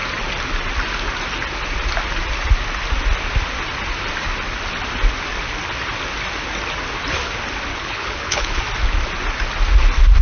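A river flowing steadily, a soft even rush of moving water. Low rumbling comes in near the end.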